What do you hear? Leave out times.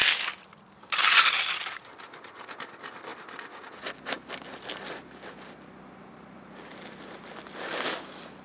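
Wet concrete sloshing out of a bucket onto steel mesh and plastic sheeting, and a steel trowel scraping and spreading it, in irregular strokes.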